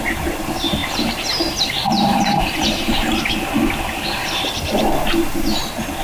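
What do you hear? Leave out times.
Small birds chirping, with many short, high calls throughout.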